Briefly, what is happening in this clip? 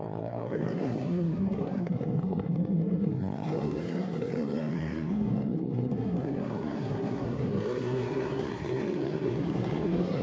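Off-road race truck engines revving hard, pitch rising and falling repeatedly as they accelerate and lift off.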